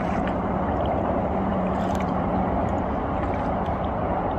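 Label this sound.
kayak paddling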